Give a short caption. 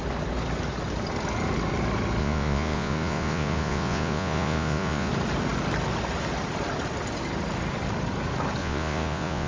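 Boat engines running at idle speed.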